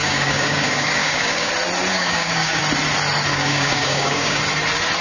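Countertop electric blender running steadily at speed, its motor blending a thick mango purée, cream and condensed-milk mixture.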